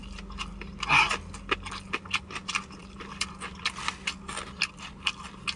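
Close-up chewing of a mouthful of fried chicken: wet mouth clicks and smacks, a few a second, with a louder smack about a second in.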